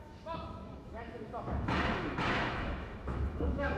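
Shouting voices echoing in a large hall during an amateur boxing bout, with two loud thumps about half a second apart near the middle.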